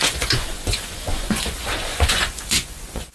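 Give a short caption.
Foley sounds being performed: a run of irregular soft knocks, scuffs and shuffles.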